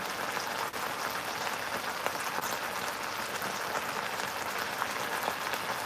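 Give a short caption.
Bacon-wrapped pork tenderloin sizzling steadily in hot oil in a steel pan, a dense, even crackle of frying fat.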